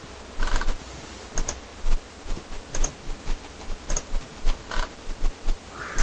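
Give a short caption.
Computer keyboard typing and mouse clicks: short, irregular clicks while a web form is filled in and submitted.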